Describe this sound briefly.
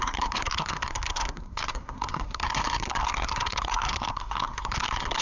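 Steady rattling and rushing from a vehicle-mounted camera shaken down a gravel dirt track: knocking of the mount, tyres on loose gravel and wind, with a constant mid-pitched rush and no engine heard.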